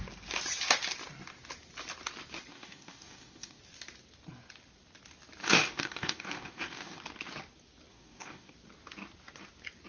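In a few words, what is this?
plastic bag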